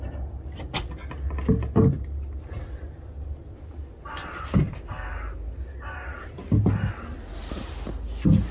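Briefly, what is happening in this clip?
Scattered knocks and thuds on a wooden plank floor, likely from footsteps and handling.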